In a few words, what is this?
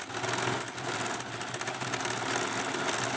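sewing machine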